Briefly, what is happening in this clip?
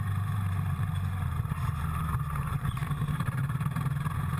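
Yamaha Raptor quad bike's single-cylinder engine running steadily under way, its pitch rising and falling a little with the throttle.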